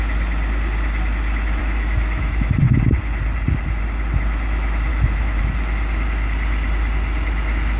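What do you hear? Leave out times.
Komatsu PC200 hydraulic excavator's diesel engine running steadily as it digs soil.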